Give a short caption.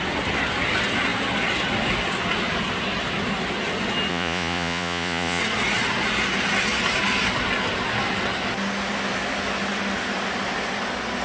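Miniature model trains running on a large layout: a steady, continuous rolling rumble with a constant low hum.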